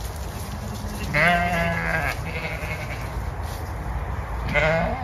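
Zwartbles ewe bleating: one long wavering bleat about one and a half seconds in, with a shorter call near the end.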